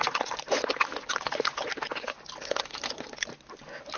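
Close-miked ASMR eating of saucy seafood boil: chewing and mouth sounds in a quick, irregular run of wet clicks.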